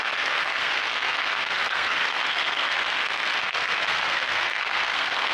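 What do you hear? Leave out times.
Outdoor night ambience picked up by a trail camera's microphone.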